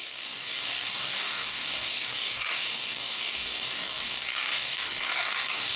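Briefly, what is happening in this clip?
TIG welding arc on an aluminium air-conditioning tube at about 40 amps.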